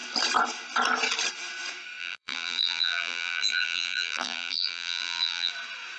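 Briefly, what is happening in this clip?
A video's soundtrack playing through a phone's small speaker, with little bass: a steady high ringing tone under irregular sharp knocks and clatters.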